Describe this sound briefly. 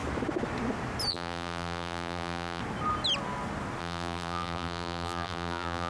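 Eurasian tree sparrows giving short, scattered chirps.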